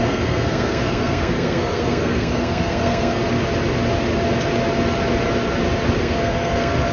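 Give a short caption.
Electric inflatable blower running steadily, a constant rush of air with a steady hum, filling a bounce house as it inflates.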